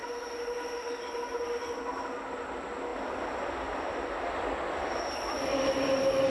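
Rhaetian Railway Bernina line train running through tight curves, its wheels squealing in several steady high tones over the rolling noise of the cars. It gets louder about five and a half seconds in.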